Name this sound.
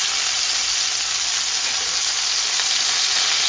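frying chicken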